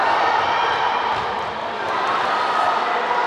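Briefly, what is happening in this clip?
A futsal ball being kicked and bouncing on a wooden sports-hall floor during play, the knocks ringing in the large hall. A steady din of spectators' and players' voices shouting and calling runs throughout.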